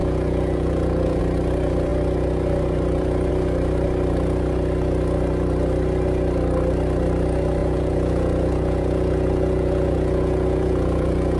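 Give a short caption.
Honda GX200 single-cylinder four-stroke engine on a ketinting long-tail drive, running steadily under load as the boat travels at speed, its pitch and loudness unchanging.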